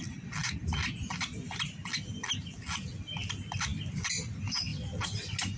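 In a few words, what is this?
lovebird chick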